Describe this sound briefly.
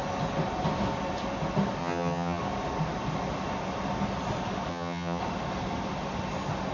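Kawasaki C151 metro train heard from inside the car while running at speed: a steady rumble of wheels on rail with a few humming tones and scattered clicks.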